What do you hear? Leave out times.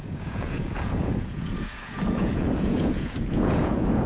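Mountain bike riding down a rough forest trail.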